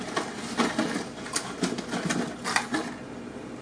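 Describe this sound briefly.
Clear plastic fishing-lure packs being handled and taken out of a cardboard shipping box.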